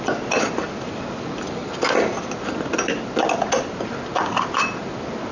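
Scattered light metallic clicks and clinks as a steel 3-jaw lathe chuck is handled and its thin aluminium rear cover plate is taken off: about a dozen sharp ticks, the loudest about two seconds in and a quick cluster a little after three seconds.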